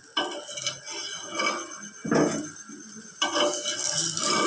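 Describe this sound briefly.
Metal spatula knocking and scraping against a non-stick frying pan.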